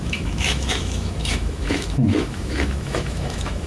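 A person chewing a mouthful of fried food: faint, irregular small clicks of chewing, with a short closed-mouth "hmm" about two seconds in.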